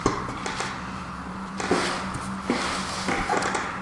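Soft paper rustling and light taps of a hand turning and smoothing the pages of a book on a table, with a sharp tick about a quarter second in and a brief rustle around the middle, over a faint steady hum.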